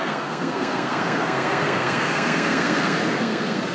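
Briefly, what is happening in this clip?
Road traffic noise.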